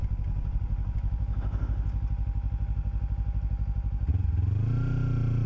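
Kawasaki Ninja 300's parallel-twin engine running at low revs with an even, fast pulsing while the motorcycle rolls along, then picking up as the throttle opens about four seconds in, its pitch rising gently.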